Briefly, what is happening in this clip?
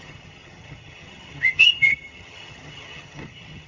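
A bird's whistled call.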